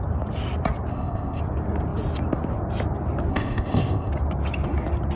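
Tennis ball struck by a racket in a baseline rally on a hard court: a sharp pop about a second in and another near the end, with fainter clicks of ball bounces and far-side hits between, and shoes scuffing the court.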